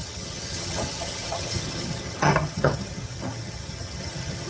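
Wooden spatula stirring chicken and chopped vegetables in a non-stick frying pan, with light scrapes and clicks and two sharper knocks against the pan about two and a half seconds in.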